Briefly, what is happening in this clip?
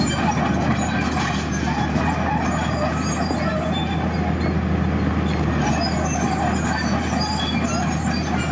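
Heavy diesel engines of a loaded dump truck and nearby earthmoving machinery running steadily.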